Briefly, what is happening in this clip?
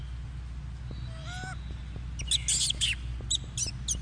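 Newborn macaque squealing: a few faint gliding cries.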